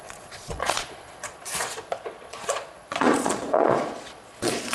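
Rustling of a monitor's protective foam-sheet wrap and light knocks of foam packing being handled. The loudest rustling comes about three to four seconds in.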